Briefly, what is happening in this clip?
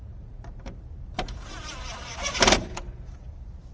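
A plastic license plate frame with a built-in backup camera being handled and fitted over a license plate on a van's door.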